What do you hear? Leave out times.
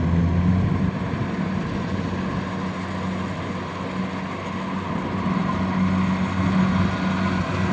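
Kubota DC70 rice combine harvester's diesel engine running steadily under load, with the continuous whirr of its cutting and threshing gear, as it harvests standing rice.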